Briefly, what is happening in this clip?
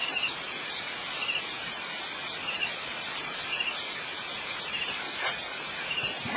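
Night ambience at a waterhole.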